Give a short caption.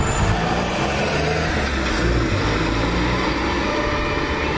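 Road vehicle engines.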